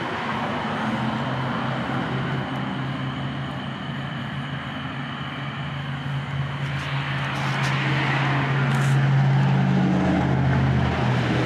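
A car engine humming steadily, growing louder over several seconds and dropping away abruptly near the end, as a car passes.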